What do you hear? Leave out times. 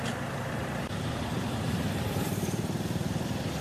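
Vehicle engine idling with road traffic passing, a steady low hum that cuts out and comes back abruptly several times.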